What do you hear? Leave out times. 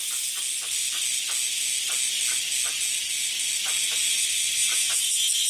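Loud, unbroken chorus of cicadas: a dense, high, rapidly pulsing buzz that swells and eases slightly but never stops.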